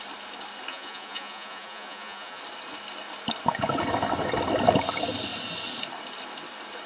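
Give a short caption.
Scuba diver breathing out through a regulator underwater.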